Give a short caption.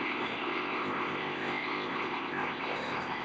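Lionel O-gauge model train running along three-rail track: a steady rumble of wheels and motor.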